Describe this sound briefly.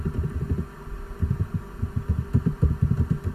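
Typing on a computer keyboard: quick, irregular keystrokes heard as dull low thumps.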